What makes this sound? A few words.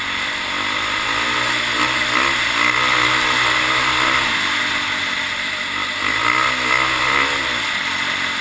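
ATV engine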